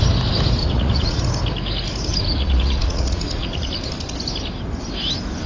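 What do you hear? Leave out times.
Sparrows chirping and twittering in a dense, rapid, unbroken stream: a sparrow-call lure track played through a loudspeaker to draw the birds down to glue-trap sticks. Under it is a steady low rumble of background noise.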